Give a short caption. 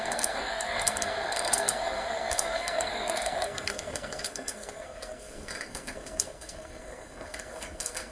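Small motor of a Discovery Kids Tornado Lab running at top speed to spin its water vortex, with rapid mechanical clicking and rattling.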